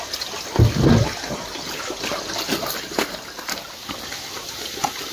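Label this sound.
footsteps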